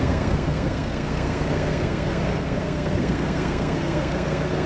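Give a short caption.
Gas pressure washer (Echo PW3600) running steadily under load, with the hiss of a 15-inch surface cleaner's spinning spray bar blasting the concrete.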